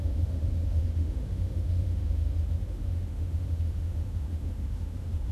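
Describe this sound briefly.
Car driving: a steady low engine and road rumble that slowly grows quieter.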